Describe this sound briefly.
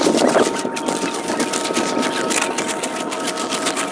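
Footsteps crunching on a pebble beach, a dense run of small irregular clicks.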